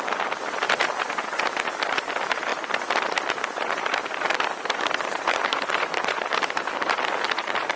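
Wind rushing over the microphone with road noise from a car driving: a steady hiss full of fine crackling.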